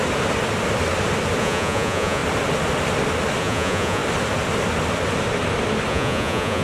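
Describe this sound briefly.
Waterfall pouring over a rock ledge into a plunge pool: a steady rush of falling and churning water with no breaks.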